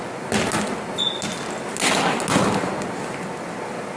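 A volleyball being hit and bouncing on a hardwood gym floor: about five sharp smacks, in pairs, each ringing briefly in the large gym.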